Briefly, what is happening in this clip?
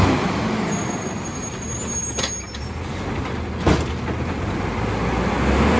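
Natural-gas automated side-loader garbage truck collecting carts.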